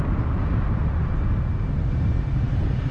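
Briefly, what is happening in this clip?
Wind rushing over the microphone of an electric scooter in motion, with road and traffic noise.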